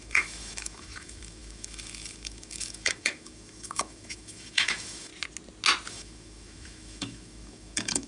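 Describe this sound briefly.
Small plastic cosmetic-style containers being handled and opened by hand: a string of sharp plastic clicks and snaps.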